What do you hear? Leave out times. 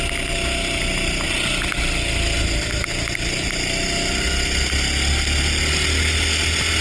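Ice go-kart engine running under throttle on a lap, its pitch slowly rising and falling through the straights and corners, with scattered clicks and knocks from the kart over the rutted ice.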